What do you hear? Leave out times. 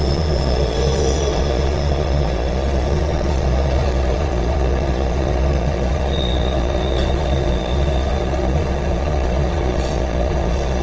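Intermodal freight train's cars rolling past: a steady rumble of steel wheels on rail, with a few brief faint high squeals from the wheels.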